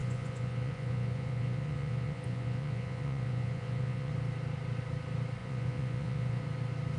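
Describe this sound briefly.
Diode laser cutter running during a slow cutting pass on ABS plastic: a steady machine hum with several constant whining tones from its fans and motors.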